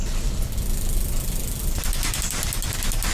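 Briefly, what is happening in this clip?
Bicycle in a repair stand being worked on: scattered clicks and knocks.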